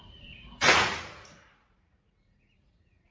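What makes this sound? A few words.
rifle shot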